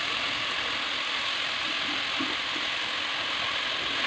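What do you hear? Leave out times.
Shredded vegetables sizzling in hot oil in a stainless steel pan, stirred with a wooden spoon that scrapes and knocks against the metal over and over.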